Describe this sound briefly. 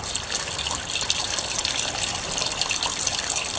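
Light rain falling steadily into a shallow puddle: an even hiss of many small drops splashing.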